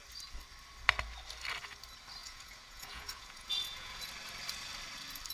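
Small clicks and knocks from keys being handled at a parked motorcycle's ignition, the sharpest click a little over half a second in, over low street rumble.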